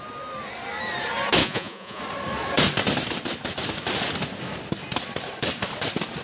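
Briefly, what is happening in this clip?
Firecrackers packed inside a burning Dussehra (Ravana) effigy going off in rapid, irregular volleys of bangs and crackles.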